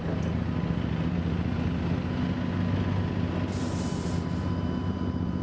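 London double-decker bus engine running steadily at low speed, with a short hiss of compressed air from its air brakes about three and a half seconds in.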